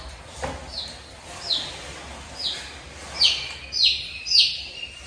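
A small bird chirping repeatedly: about eight short, high calls that each drop in pitch, coming roughly once a second and louder in the second half.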